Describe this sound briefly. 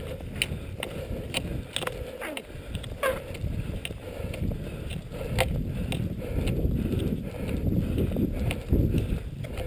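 Nordic skiing on a snowy trail: skis swishing over the snow and ski poles planting in short irregular clicks, over a steady low rumble of wind and movement on the body-worn microphone.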